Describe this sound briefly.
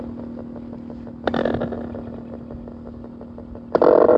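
Ghost box (spirit box) scanning through radio stations.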